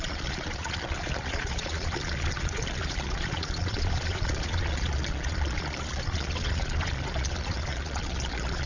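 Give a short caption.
Water of a small brook pouring and trickling steadily over a low stone step between rocks.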